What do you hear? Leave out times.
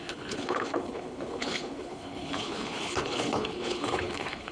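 Lyman reloading press being worked by hand, with .38 Special brass cases set in and taken out.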